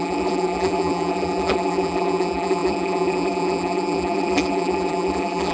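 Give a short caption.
Steady electrical hum with a thin high whine from bench equipment, unchanging throughout, with a few faint light clicks from handling the screen.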